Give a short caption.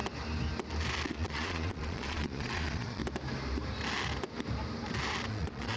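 Aerial fireworks bursting in quick succession.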